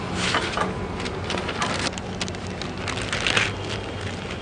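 Wrapping being handled: an irregular rustling and crinkling, in short scattered bursts.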